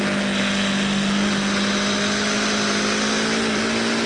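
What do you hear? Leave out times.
Aprilia RSV4 Factory ABS V4 engine heard onboard at track speed.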